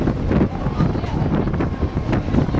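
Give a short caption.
Wind buffeting the microphone: a loud, uneven low rumble with irregular gusty thumps.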